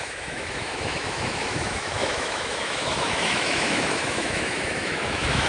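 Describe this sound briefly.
Small Caspian Sea waves breaking and washing onto a sandy shore, with wind buffeting the microphone.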